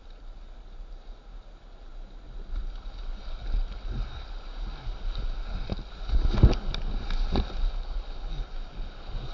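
Whitewater rushing around a kayak as it runs a rapid, with paddle strokes and waves splashing against the boat. The water noise builds from about a third of the way in, with several sharp splashes in the second half.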